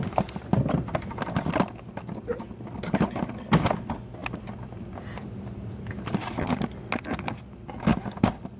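Scattered small clicks and knocks of small metal lock parts and tools being handled and set down on a workbench, coming in short irregular clusters.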